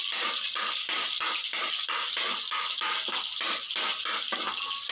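Metal spoon stirring and scraping against a metal frying pan, about three strokes a second, over the steady sizzle of pork and garlic frying in hot oil.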